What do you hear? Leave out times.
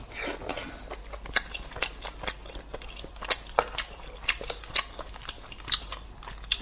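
A person chewing braised pork belly close to the microphone: many short, irregular mouth clicks and smacks.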